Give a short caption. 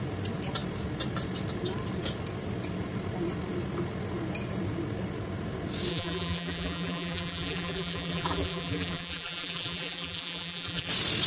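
Metal spatula scraping and clicking against a wok during stir-frying, over oil sizzling.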